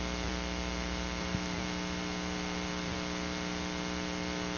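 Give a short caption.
Steady electrical hum with many evenly spaced overtones, a buzz on the recording's audio track with no game sound coming through.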